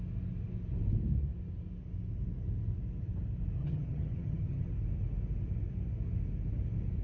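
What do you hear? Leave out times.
Low, steady rumble of a boat's engine under way.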